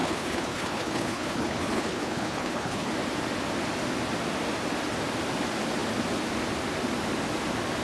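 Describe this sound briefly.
Ocean surf breaking on a reef, a steady rushing wash of water noise.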